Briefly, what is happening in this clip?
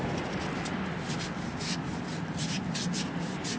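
Hand sanding a paper rocket motor tube with a sanding pad.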